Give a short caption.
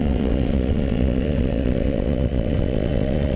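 A 2003 Kawasaki Ninja 250's parallel-twin engine runs at road speed.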